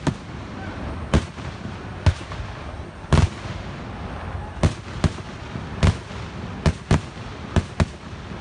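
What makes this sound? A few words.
fireworks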